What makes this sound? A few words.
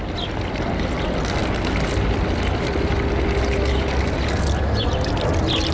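drinking fountain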